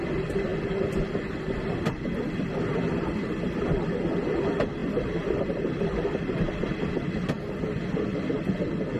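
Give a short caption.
Passenger railway carriage rolling along the track: a steady, continuous rumble of wheels on rails with a few faint steady tones over it.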